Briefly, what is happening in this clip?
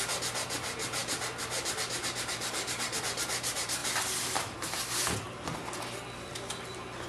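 Wooden hinge-hump strip on a model jet wing being hand-sanded with sandpaper: steady back-and-forth rubbing strokes.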